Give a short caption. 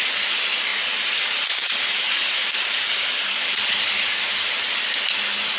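Small plastic LEGO pieces clicking and rattling faintly as they are handled and slid onto Technic axles: scattered light clicks, a few at a time, over a faint hiss.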